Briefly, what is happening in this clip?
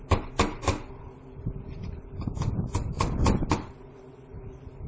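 Hammer driving nails to fasten vinyl siding to a shed wall.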